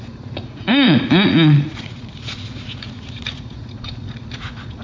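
A sharp click at the start, then a woman's three short humming 'mmm' sounds about half a second in, each rising and falling in pitch. After that come faint clicks and soft handling sounds as her hands pull at a cheeseburger slider.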